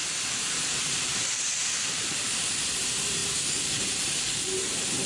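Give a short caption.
Steam locomotive, GWR pannier tank No. 9600, hissing steam steadily, with several stronger surges of hiss.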